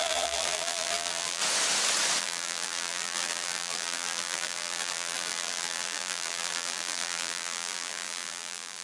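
A soft, steady rain-like hiss of noise. A low note dies away in the first two seconds, and the hiss fades out over the last few seconds.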